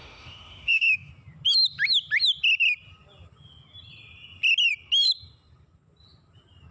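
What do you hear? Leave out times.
Male oriental magpie-robin (kacer) singing.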